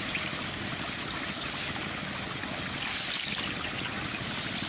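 Wind on the microphone making a steady low rumble, with two brief rustles as woven tube fish traps are handled in the grass.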